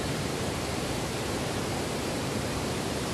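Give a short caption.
Waterfall: a steady, dense rush of falling water with no breaks.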